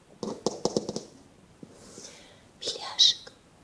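Soft whispered speech in two short bursts, about half a second in and about three seconds in, with quiet between.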